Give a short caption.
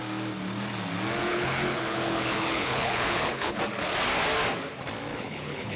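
Monster truck engine revving hard.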